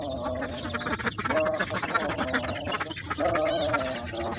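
Hungry kittens giving repeated nasal mewing cries while they scramble and suckle at a milk feeding bottle.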